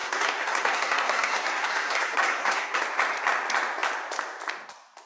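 Audience applause: many hands clapping densely, fading out near the end.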